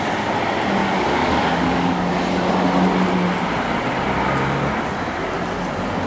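Street traffic: a car engine running close by, its low hum loudest about one and a half to three and a half seconds in, over the steady noise of the street.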